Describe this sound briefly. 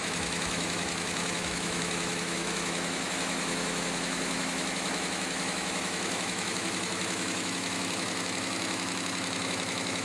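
Pushrod V8 engine with a springless valvetrain (grooved cam lobes driving the pushrods, no valve springs) running steadily at a constant speed with its rocker arms exposed.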